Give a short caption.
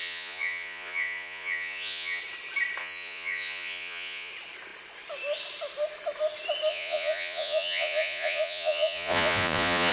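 Birds chirping and calling in a rural outdoor soundscape, with short rising chirps repeated over and over.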